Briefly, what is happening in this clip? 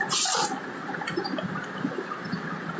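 Small paperboard box being pried open by hand.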